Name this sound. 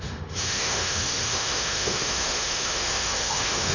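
faucet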